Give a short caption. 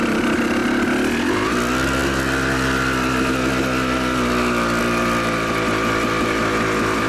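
Yamaha YZ250 two-stroke single-cylinder dirt bike engine running under way, its revs rising and falling with the throttle.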